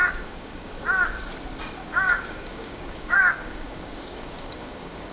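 A crow cawing four times, about a second apart.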